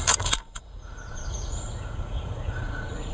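Hand-handling noise from a knife being moved about: a few quick rustles and clicks in the first half second, ending in one sharp click. After that there is a low steady background with a few faint, short whistle-like tones.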